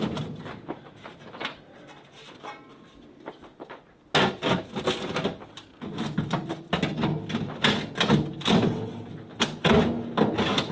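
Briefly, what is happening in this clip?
Sheet-metal stovepipe sections and cap on a wood stove clanking and rattling as they are handled and fitted back together: a busy run of sharp metallic knocks.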